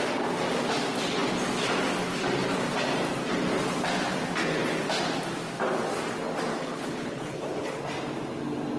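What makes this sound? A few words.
footsteps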